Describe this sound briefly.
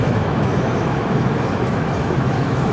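Alstom Citadis 403 tram rolling away on street track, its running noise fading gradually into general street noise.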